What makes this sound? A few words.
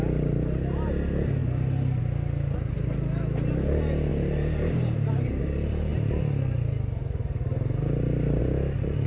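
motorcycle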